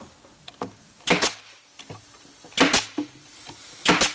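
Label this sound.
brad nailer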